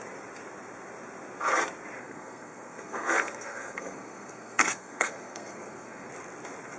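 Rotary cutter blade run along an acrylic ruler on a cutting mat, trimming a half-square triangle patchwork unit: two short scraping swishes, then two sharp clicks about half a second apart.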